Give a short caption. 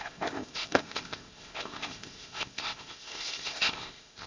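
Irregular small clicks, taps and rustles of hands and tongs handling king oyster mushroom pieces on a cutting board.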